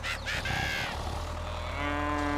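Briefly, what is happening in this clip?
Cows mooing.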